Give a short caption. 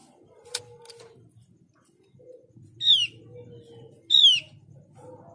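Female Javan grey-throated white-eye (opior jawa) giving short, sharp downward-slurred calls, six in all with long gaps between them. This is the female's call to a male, used as a lure to set males singing.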